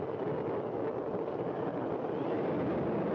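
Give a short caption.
Storm wind rushing on an early-1930s film soundtrack.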